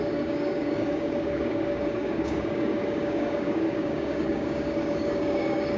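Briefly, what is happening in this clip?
Yenar YF 60210 roll fluting machine running: a steady hum with a constant mid-pitched whine.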